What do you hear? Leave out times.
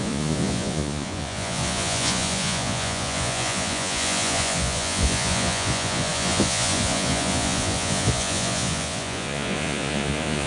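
Rough sea with waves breaking and crashing against a rock breakwater, the surf swelling louder and easing again. Strong wind buffets the microphone with a low rumble.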